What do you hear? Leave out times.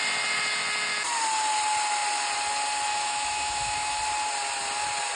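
A few small plastic clicks as the Oregon PowerSharp sharpener is fitted onto the bar.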